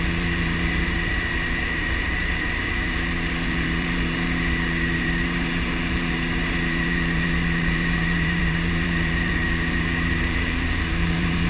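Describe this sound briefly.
Twin Pratt & Whitney PT6A turboprop engines and propellers of a DHC-6 Twin Otter droning steadily in cruise descent, heard inside the cockpit.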